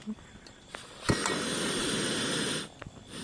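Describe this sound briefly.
Portable butane canister stove being lit under a pot of water.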